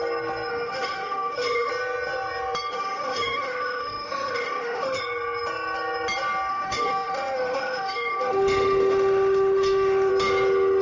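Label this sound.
bell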